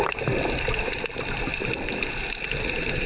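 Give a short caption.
Sea water sloshing and gushing close around the camera of a swimming snorkeler, a dense steady wash with scattered small knocks.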